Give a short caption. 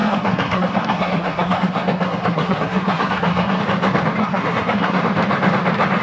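Steam locomotive working a train of coaches past, its exhaust beats and the wheels on the rails making a loud, steady noise.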